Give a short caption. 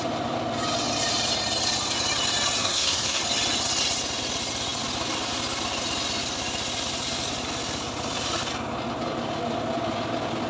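Homemade circular saw bench ripping mahogany slabs.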